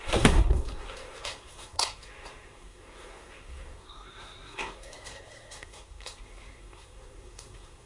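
A heavy thump about half a second in, then light knocks and clicks, and around the middle a few brief, thin, high whines from a Rottweiler left alone and crying for her absent owner.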